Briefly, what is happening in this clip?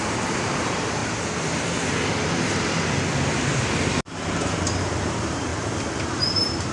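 Street ambience.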